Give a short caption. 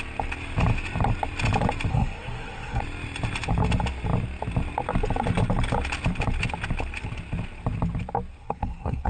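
BMW adventure motorcycle ridden over a rocky gravel track: the engine runs under a stream of rattles and knocks as the bike bounces over loose stones.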